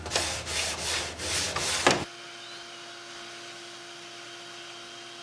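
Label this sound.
sanding block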